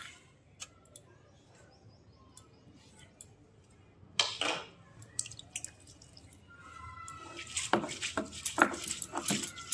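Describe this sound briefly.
Stone roller grinding sliced onions on a flat grinding stone (sil-batta).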